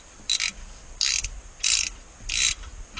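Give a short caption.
Hand ratchet clicking as it snugs down the Allen retaining bolt on a disc brake caliper. It starts with a few spaced strokes.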